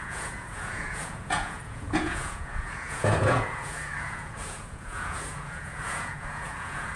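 Birds calling off and on, with a sharp knock about three seconds in and a fainter click just after a second and a half.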